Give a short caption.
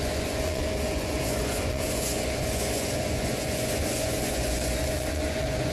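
Steady low rumble with a constant droning hum, unchanging throughout.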